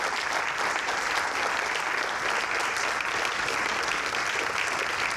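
Audience applauding, a steady dense clapping from a roomful of people.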